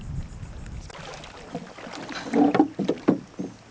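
Shallow water sloshing and splashing around a wader, with wind rumble on the microphone. From about a second in come a run of short splashes, the loudest in the second half.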